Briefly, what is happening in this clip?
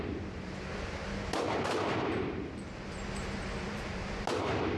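Five gunshots from other shooters in an indoor range, each echoing off the walls.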